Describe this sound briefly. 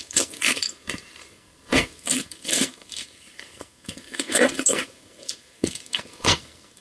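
Cowboy boot heel grinding the remains of a small diecast John Deere toy tractor into a concrete floor: bursts of crunching and scraping metal and plastic fragments.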